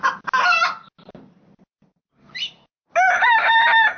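Rooster giving a few short clucks and calls, then one long crow starting about three seconds in.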